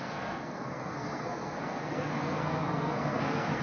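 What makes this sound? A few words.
car engine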